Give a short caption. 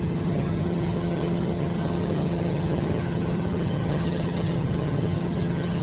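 Bobcat E20 mini excavator's diesel engine running steadily under work, with a thin whine that comes and goes over it and a few brief knocks.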